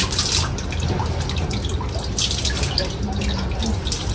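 Water dripping and trickling.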